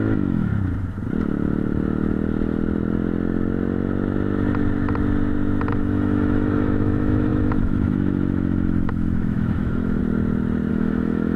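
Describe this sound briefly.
Dirt bike engine running as it rides along, the revs repeatedly climbing and dropping with throttle and gear changes.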